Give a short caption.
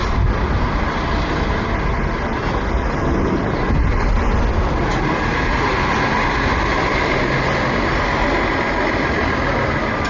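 City street ambience: road traffic passing with passers-by talking.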